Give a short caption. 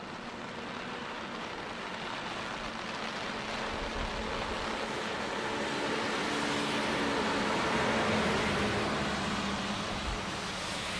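A truck driving past on a rain-soaked road.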